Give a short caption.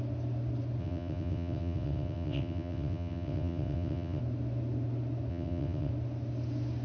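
Steady low mechanical hum with no change in level, like a room's ventilation running.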